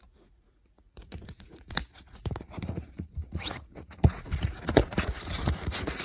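Clear plastic record sleeve crinkling and rustling as a vinyl picture disc is handled in it, starting about one and a half seconds in, with sharp crackles and several louder clicks.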